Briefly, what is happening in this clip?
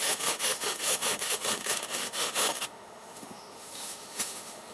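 Hand bow saw cutting across a thick branch.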